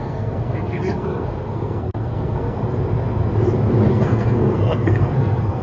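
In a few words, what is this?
subway train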